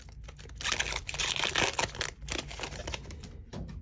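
A Panini Prizm football card pack's wrapper being torn open and crinkled by hand: a crackling rustle with sharp clicks, dying away near the end.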